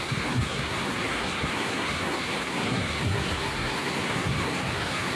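Heavy tropical-storm downpour, rain pouring steadily in a dense, even hiss.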